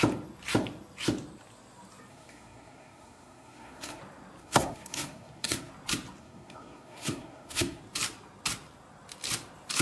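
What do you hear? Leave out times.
Chinese cleaver chopping on a thick round wooden chopping board.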